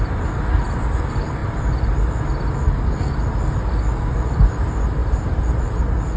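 Night street ambience: a steady low rumble with faint, evenly repeating high cricket chirping over it, and a single soft bump about four and a half seconds in.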